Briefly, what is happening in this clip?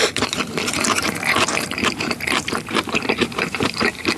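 Close-miked chewing of gochu japchae, soft stir-fried pepper and pork strips, with many small wet mouth clicks.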